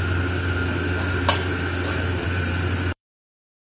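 Steady low hum with a hiss over it, broken by one short sharp click a little under one and a half seconds in; the sound cuts off abruptly about three seconds in.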